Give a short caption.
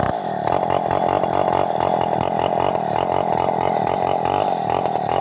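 Stihl 070 two-stroke chainsaw ripping lengthwise through a hardwood log, its engine note wavering up and down as it works in the cut.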